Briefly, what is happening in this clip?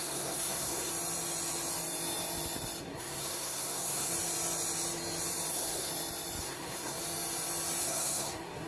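Bench disc sander running with a steady motor hum while thin strips of wood are pressed against the spinning sanding disc. The high sanding hiss comes and goes in repeated passes and drops out briefly several times as the wood is lifted away.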